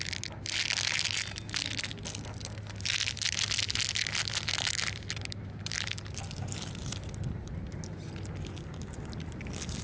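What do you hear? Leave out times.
A cat crunching dry kibble from a metal dish.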